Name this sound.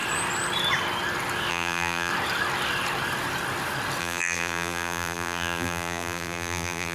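bird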